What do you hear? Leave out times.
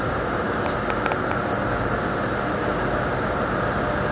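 Steady rumble of a car ferry's engines and onboard machinery, heard on deck.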